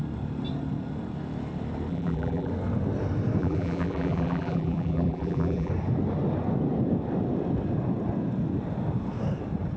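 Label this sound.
motorcycle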